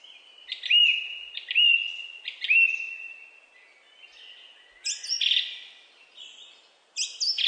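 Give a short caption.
Songbirds singing in a forest: runs of short, clear, downward-sliding notes, three to six in quick succession, repeated after short pauses, with higher, thinner notes joining in a couple of times.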